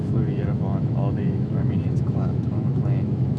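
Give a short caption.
Steady rumble of an airliner's cabin on its approach to land: engine and airflow noise, with voices talking quietly over it.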